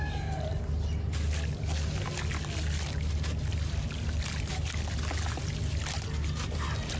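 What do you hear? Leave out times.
Chunks of sand and cement crumbling in wet hands and dropping into a tub of water: gritty crunching and trickling sand with sloshes and small splashes, full of short crackles. A steady low rumble runs underneath throughout.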